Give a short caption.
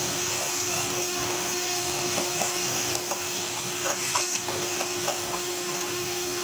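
A vacuum cleaner runs steadily with a constant hum and suction hiss while its crevice nozzle draws dust out of the plastic body shell of a vintage Hoover upright. Scattered light clicks and scrapes come from the nozzle and a paintbrush working against the plastic.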